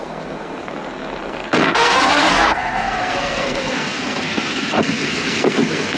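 A car crossing an old wooden bridge that creaks under its weight. A sudden loud rush comes in about two seconds in and lasts about a second, followed by a steady hiss and a few sharp clicks.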